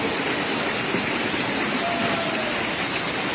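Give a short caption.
Muddy floodwater rushing through a street in a steady, unbroken torrent, the sound of heavy rain runoff overflowing the road.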